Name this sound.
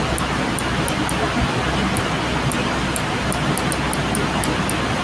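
clicking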